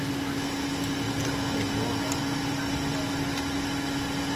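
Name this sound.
motor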